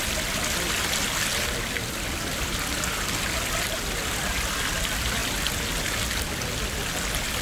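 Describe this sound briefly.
Steady rushing and splashing of water flowing into a pond, running on without a break.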